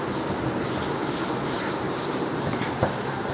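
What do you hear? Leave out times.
Board duster rubbing steadily across a chalkboard, wiping chalk off.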